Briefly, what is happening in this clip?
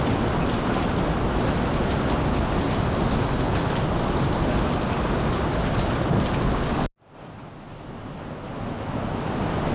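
Steady rain falling on the forest and wooden decking, a dense, even hiss.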